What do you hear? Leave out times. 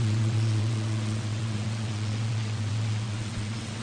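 A steady low hum with fainter higher overtones, over an even background hiss.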